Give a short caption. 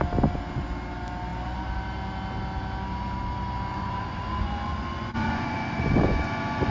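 XCMG QY70K-I truck crane's diesel engine running under load, with the whine of its hydraulics as the boom is raised.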